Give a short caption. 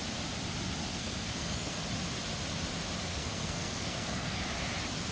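Low, tiered waterfall rushing steadily over broad rock steps, in heavy rainy-season flow. The sound grows gradually louder.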